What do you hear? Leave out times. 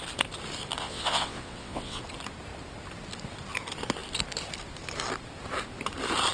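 Close-up chewing and crunching of dry Raisin Bran flakes eaten without milk: irregular crisp crunches in clusters, with a few quieter pauses between mouthfuls.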